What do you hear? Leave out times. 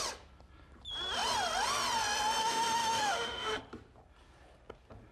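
Cordless drill boring a hole into pine: a short whir of the motor.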